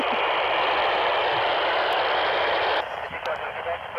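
FM radio receiver hiss from the satellite downlink, a loud steady rush of static through the transceiver's speaker that cuts off abruptly about three seconds in. A faint voice then comes through the radio.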